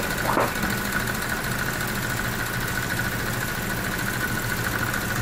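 Small German vertical-boiler model steam engine with an oscillating cylinder, thought to be a Carette of about 1911, running under steam and very quiet: a faint, steady hiss and hum. A brief tap about half a second in.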